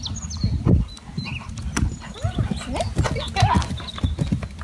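Hoofbeats of a horse cantering on a sand arena surface, a run of dull thuds that grow busier as the horse passes close, with one louder thud about half a second in.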